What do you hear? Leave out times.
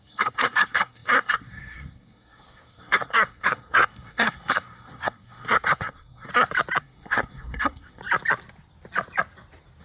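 Domestic ducks quacking loudly in quick runs of short calls, several bursts separated by brief pauses.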